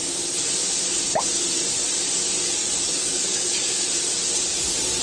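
Water pouring from a square overhead rain shower head: a steady hiss of falling streams, with one short rising chirp about a second in. The water sound cuts off just before the end.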